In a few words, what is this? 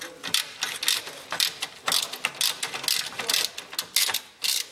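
ratchet wrench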